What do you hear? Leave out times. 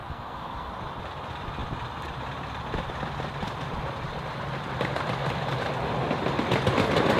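A 7¼-inch gauge miniature steam locomotive approaching and running past.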